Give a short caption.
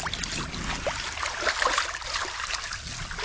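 Small waves washing and lapping over a pebble shore at the water's edge, a continuous hiss with many short clicks.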